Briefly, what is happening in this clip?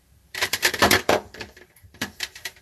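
Plastic wiring-harness connector of a refrigerator's defrost heater clicking and rattling as it is worked apart by hand.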